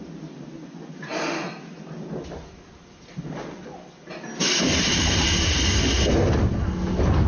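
Air-operated sliding passenger doors of a Tobu 10030-series train working at a station stop: a sudden loud blast of air hiss about halfway through, lasting about two seconds, with heavy thuds of the door leaves moving and meeting. A steady low hum sits underneath near the end.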